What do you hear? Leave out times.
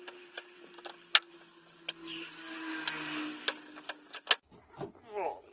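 Scattered sharp clicks and knocks of hard parts as tight shift solenoids are wiggled out of a ZF6HP26 six-speed automatic transmission's valve body, over a faint steady hum.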